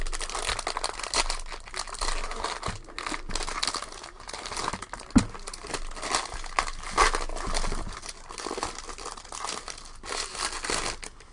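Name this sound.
foil wrapper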